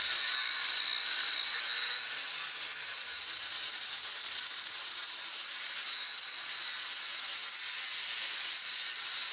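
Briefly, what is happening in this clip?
Angle grinder with a cut-off wheel cutting through the copper bars of a large armature.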